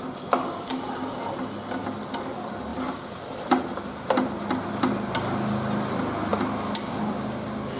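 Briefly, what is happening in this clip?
A wooden spatula stirring a wet spinach and vegetable mix in a non-stick kadai, scraping and knocking against the pan at irregular intervals. A soft sizzle runs under it.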